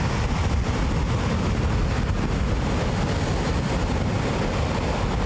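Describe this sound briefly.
Ocean surf breaking and washing up on a sandy beach, with wind blowing on the microphone.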